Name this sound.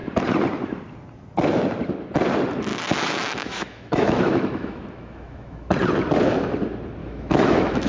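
firework cake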